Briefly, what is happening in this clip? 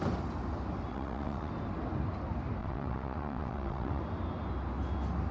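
Inside a city bus: steady low engine and road rumble.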